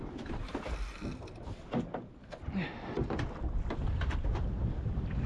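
Wind buffeting the microphone and water slapping a small boat's hull, with scattered knocks and clunks of gear being handled aboard. The wind rumble grows stronger over the second half.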